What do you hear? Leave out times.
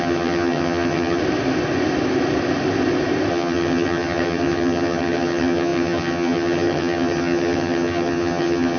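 Water boiling in a glass electric kettle: a steady rushing noise of bubbles forming on the heating plate, with no change in level.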